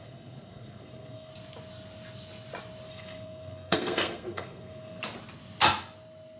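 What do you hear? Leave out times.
Aluminium couscous steamer being set back onto its pot on a gas stove.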